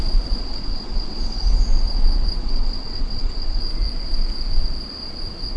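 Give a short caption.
A cricket trilling.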